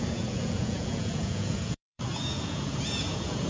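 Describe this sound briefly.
Steady low rumbling background noise.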